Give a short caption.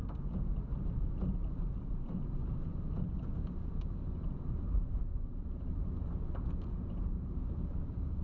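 Volkswagen Polo sedan driving on a wet road in rain, heard from inside the cabin: a steady low engine and road rumble with tyre noise.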